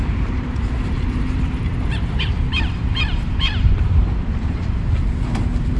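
A bird calling about five times in quick succession near the middle, short harsh calls about a third of a second apart, over a steady low rumble of wind on the microphone and the walker's footsteps.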